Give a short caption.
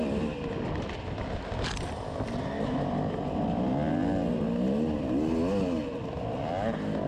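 Off-road motorcycle engine revving hard and continuously.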